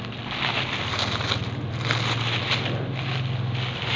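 Thin clear plastic bag crinkling and crackling as it is worked open by hand, in a dense irregular run of rustles.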